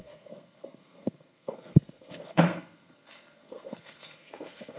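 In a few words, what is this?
knocks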